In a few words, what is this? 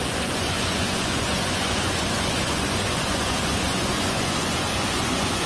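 waterfall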